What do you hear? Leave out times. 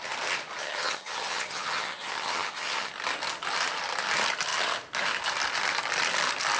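A chimpanzee running about with a bottle, making a continuous loud clattering and rattling with many sharp knocks.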